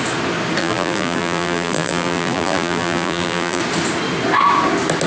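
A handful of separate computer mouse and keyboard clicks while working in drawing software, including a quick double click about one and a half seconds in and a few more near the end, with a short hum of voice just before them.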